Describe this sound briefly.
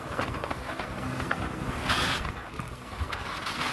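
Boat engine running steadily under way, with wind buffeting the microphone and water rushing along the hull.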